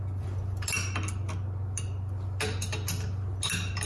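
Metal wrench clinking on the bolts of a GT3582 turbo as the turbine housing bolts are loosened: a handful of sharp, irregular metallic clicks, the loudest about a second in. A steady low hum runs underneath.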